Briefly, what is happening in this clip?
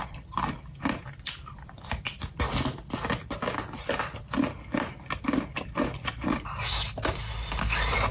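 Close-miked chewing and crunching of eating chalk.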